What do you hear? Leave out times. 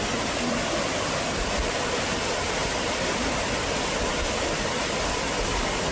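Small mountain waterfall pouring into a rock plunge pool: a steady, even rush of falling water.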